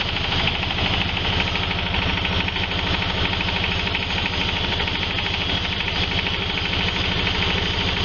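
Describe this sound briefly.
Belt-driven stainless steel hammer mill running steadily, a loud, dense rattling whir from its spinning hammers and rotor as it grinds.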